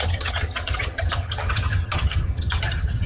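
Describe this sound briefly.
Typing on a computer keyboard.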